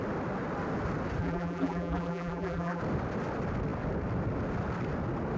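Steady rushing wind buffeting the microphone of a phone carried on a moving vehicle, with road noise under it.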